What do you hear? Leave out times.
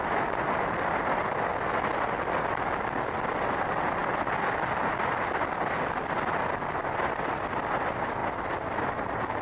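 Sport motorcycle's engine running at road speed under a steady rush of wind on the on-bike camera's microphone.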